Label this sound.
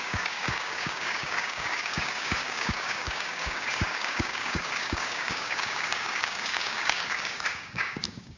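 applause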